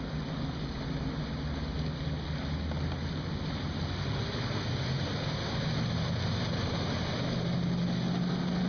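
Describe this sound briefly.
Outboard motors of tournament fishing boats running on the water, mixed with wind and splashing wake.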